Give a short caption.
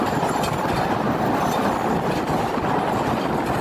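Passenger train running at speed, heard from an open carriage door: a steady loud rush of wheels on rails with clickety-clack.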